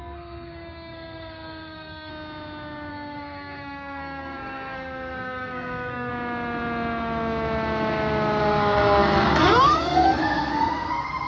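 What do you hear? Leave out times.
Fire truck siren, its wail falling slowly in pitch.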